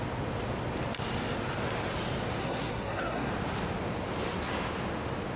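Steady low background noise of a machine-shop floor, with a few faint clicks and a short soft bump about three seconds in.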